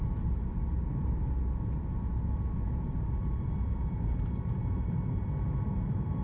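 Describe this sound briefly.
Cabin sound of a Boeing 737 MAX 8 at takeoff thrust: the CFM LEAP-1B engines' loud, steady roar with a few steady whining tones.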